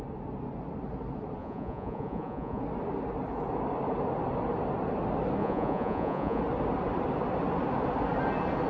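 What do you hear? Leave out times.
TTC Line 2 subway train, a T1 car set, approaching through the tunnel. Its steady rumble grows gradually louder.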